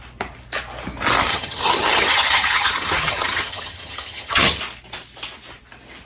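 Close crinkling, crunching rustle lasting about two and a half seconds, then a single sharp click a little after the middle.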